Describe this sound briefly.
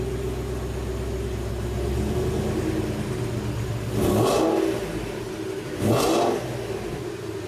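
2010 Shelby GT500's supercharged 5.4-litre V8 idling steadily, revved in five quick throttle blips that each rise and fall.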